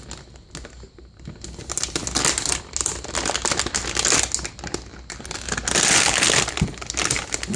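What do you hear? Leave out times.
Crinkling of a metallized foil bag shaken and crumpled in a baby's hands, in irregular crackly bursts.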